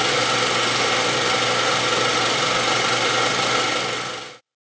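A steady mechanical hum of constant pitch, like a small motor running, fading out quickly about four and a half seconds in.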